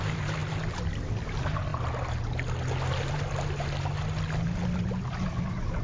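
Motorboat engine running steadily at cruising speed, a low hum under the rush of water along the hull; its pitch shifts a little about four and a half seconds in.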